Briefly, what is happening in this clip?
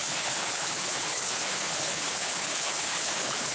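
Hail pelting a hot tub cover and patio surfaces, a dense, steady hiss of countless small impacts.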